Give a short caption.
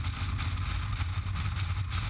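Cruiser motorcycle engine running steadily at cruising speed, heard from on the bike, with constant wind and road noise over it.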